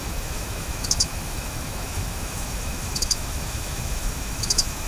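Steady outdoor background hiss with a low rumble, broken three times by a brief cluster of rapid, high-pitched chirps.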